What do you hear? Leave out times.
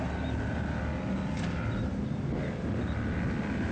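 Outboard motor of a rigid-hull inflatable boat running steadily at speed through choppy water, mixed with sea noise and wind on the microphone.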